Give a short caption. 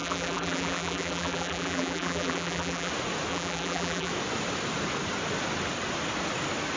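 Waterfall cascade: water rushing steadily over broad rock slabs in a continuous, even rush.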